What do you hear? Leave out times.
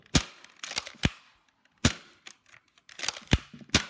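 Nerf foam-dart blasters being primed and fired again and again: sharp plastic clacks and snaps in irregular clusters, with short pauses between them.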